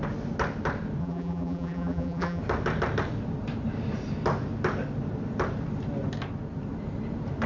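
Chalk tapping and scraping on a chalkboard as words are written, a string of short sharp clicks with a quick flurry about two to three seconds in, over a steady low hum.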